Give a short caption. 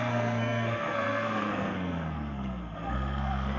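Off-road jeep's engine running hard under load as it climbs out of a mud pit.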